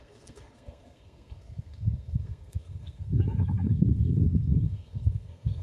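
A goat bleating once, about halfway through. Under it are loud low rumbling bumps and rustling that soon die away.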